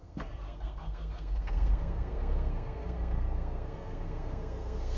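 CAT 314E excavator's diesel engine starting up, its sound swelling about two seconds in and then running steadily at idle. It is the first run after an oil and filter change, kept brief so the new oil filter fills with oil.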